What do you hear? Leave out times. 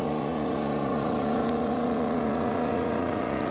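Jet boat speeding along the river.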